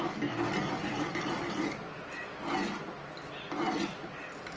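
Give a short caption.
Wooden spoon stirring thick rice gruel and scraping against the inside of an earthenware clay pot, in irregular rasping strokes.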